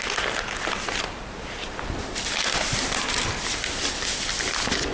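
Paper sheets and tulle rustling and sliding on a tabletop as they are handled, in two spells of soft rustles, one at the start and one around the middle.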